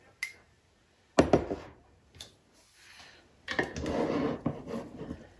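Kitchen utensils and containers being handled at a countertop: a small click, then one sharp knock about a second in, and a rough scraping stretch of a second or so near the end.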